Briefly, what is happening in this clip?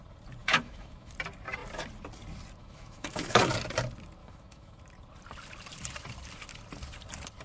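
Water splashing and dripping around a small outrigger fishing boat, with a few short splashes over a low steady wash.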